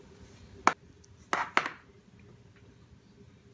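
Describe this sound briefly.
A few sharp clicks and knocks from small spice jars being handled and set down on a countertop.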